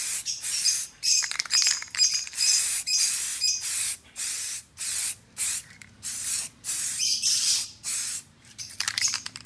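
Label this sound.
spray can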